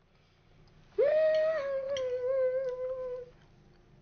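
A woman humming one long appreciative "mmm" with her mouth full while tasting a crepe. It starts about a second in, holds for a little over two seconds, and slowly falls in pitch.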